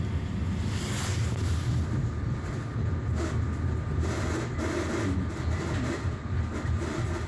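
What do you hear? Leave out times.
Metra Rock Island commuter train running, heard from inside the passenger car: a steady low rumble with a faint steady high whine, and a few short sharp sounds now and then.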